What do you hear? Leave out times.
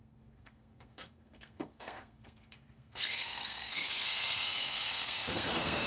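A few faint knocks.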